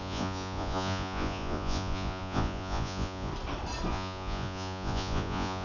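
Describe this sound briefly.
Cigar-factory floor noise: a steady low rumble of machinery with scattered clicks and knocks.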